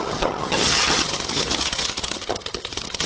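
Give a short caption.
Jet helicopter firework burning at ground level without lifting off.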